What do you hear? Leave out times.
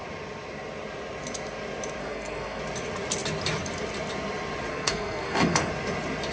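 Steel locking clamps and vise-grip pliers clicking and clanking against a steel chassis rail as they are set and adjusted.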